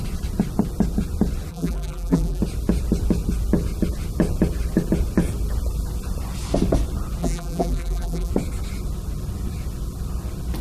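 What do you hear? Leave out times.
Marker writing on a whiteboard.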